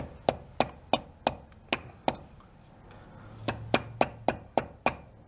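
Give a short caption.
Small hammer tapping a hickory wedge into the slot in the top of a ball peen hammer's wooden handle, to tighten the loose head.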